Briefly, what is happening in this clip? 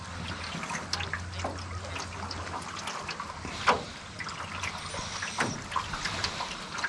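Water slapping and trickling against the aluminium hull of a Grumman Eagle 15 sailing canoe under way in choppy water, with many small irregular splashes.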